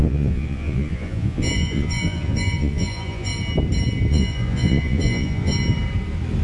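A low rumbling noise throughout. About one and a half seconds in, a high, multi-pitched beeping tone starts pulsing about three times a second and stops about four seconds later.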